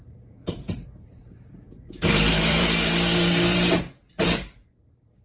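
Cordless drill working on a TV wall-mount bracket fixed into the wall: two quick blips of the trigger, then one loud steady run of nearly two seconds and a short final burst.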